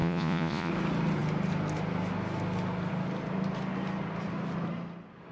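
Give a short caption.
Steady machine hum with light crinkles and clicks from the door's plastic vapour barrier being handled.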